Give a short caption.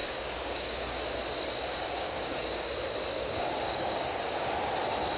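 Night insect ambience: crickets trilling steadily with faint regular chirps, over a low wash that swells and eases a couple of times.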